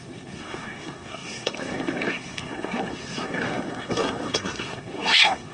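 English bulldog puppies playing tug-of-war over a plush toy, making soft scattered noises, then one puppy gives a single brief, loud, high-pitched yelp about four and a half seconds in.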